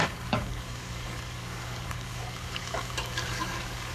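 Breaded onion rings deep-frying in hot oil, a steady sizzle throughout. Two sharp clacks near the start are the loudest sounds.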